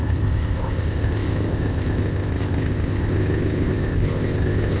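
Motorcycle running at low speed over a rough stone track, heard from the pillion seat: a steady low engine drone with road noise, growing a little louder near the end.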